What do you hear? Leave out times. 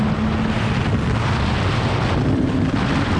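Suzuki GSX-R1000 K7's inline-four engine at speed, with heavy wind rushing over the microphone.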